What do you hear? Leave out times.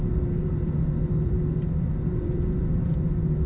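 Cabin noise of an Airbus A321 taxiing, heard from a window seat over the wing: a steady rumble from the jet engines at idle.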